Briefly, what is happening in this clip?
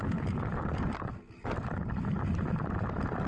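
Mountain bike riding down a trail: tyre noise and the rattle of the bike, with scattered clicks and knocks. It is louder.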